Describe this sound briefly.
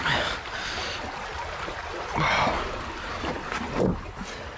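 River water moving and lapping among rocks.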